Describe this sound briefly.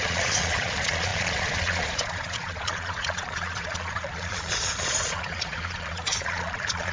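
Steady rush of shallow water flowing through a flooded rice field, with scattered short clicks over it.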